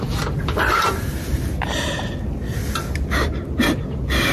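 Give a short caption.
A man breathing heavily in a string of short, wheezing, panting breaths while he crouches over his food. He puts the wheezing down to recent weight gain, with his belly pressing in as he hunches.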